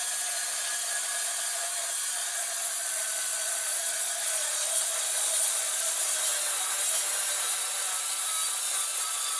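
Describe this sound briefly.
Metabo MKS 18 LTX 58 cordless metal-cutting circular saw spinning up with a rising whine.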